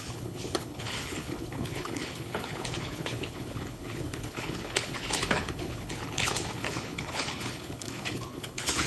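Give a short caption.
Soft pats, taps and paper rustling from hands working biscuit dough on baking paper.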